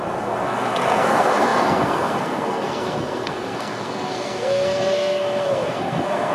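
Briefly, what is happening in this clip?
Steady rushing noise of wind and highway traffic that swells and fades.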